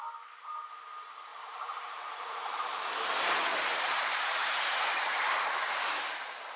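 A Bombardier Talent 2 electric multiple unit passes at speed. Its wheels and running gear make a rushing noise that swells as it approaches, is loudest as it goes by close, and cuts off suddenly near the end.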